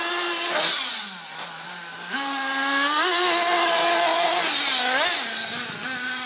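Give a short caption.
Kyosho Inferno MP7.5 nitro RC buggy's small glow engine running and revving up and down as it laps, its pitch rising and falling with the throttle.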